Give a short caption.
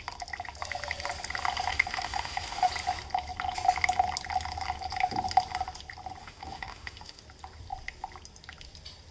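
Rose water poured from a glass kettle through its strainer lid into a glass mug, trickling in a thin stream with many small drips and splashes.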